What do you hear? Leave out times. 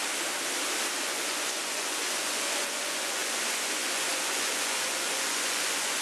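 Steady rush of many water droplets falling and splashing from a Water Pearl drip fountain. A few faint long held notes sound over it, each at a different pitch.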